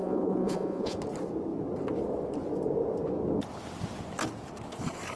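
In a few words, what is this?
footsteps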